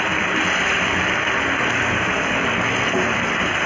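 Paneer and potato curry sizzling and bubbling in a kadai just after a cup of water has been poured in, stirred with a spatula. There is a light knock about three seconds in.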